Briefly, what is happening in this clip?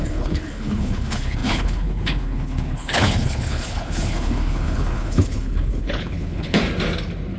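Natural-gas automated side-loading garbage truck working a curbside cart: the engine runs and revs to drive the hydraulic lift arm, with several loud bangs as the cart is lifted, shaken and dumped into the hopper, and a hiss of air.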